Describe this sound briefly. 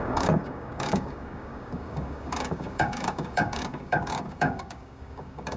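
Wrench working the nut of a BMW E46 front sway bar end link: sharp metallic clicks and clinks in irregular bursts, like a ratcheting wrench being swung back and forth.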